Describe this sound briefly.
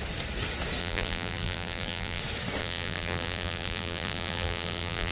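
Steaks sizzling on a charcoal grill: a steady hiss with scattered small crackles.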